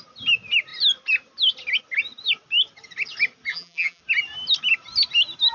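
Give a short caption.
Lesser green leafbird (cucak ijo mini) singing steadily: a rapid, varied stream of high chirps and short whistles with only brief pauses.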